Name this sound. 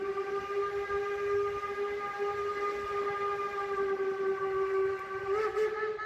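steam whistle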